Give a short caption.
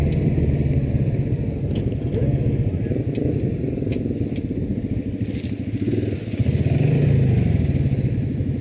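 Honda Wave underbone motorcycle's single-cylinder four-stroke engine running as the bike rolls slowly and pulls up.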